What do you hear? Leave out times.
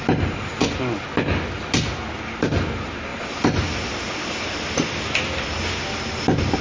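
Heavy butcher's cleaver chopping through goat meat and bone onto a wooden chopping block: about ten sharp, unevenly spaced chops.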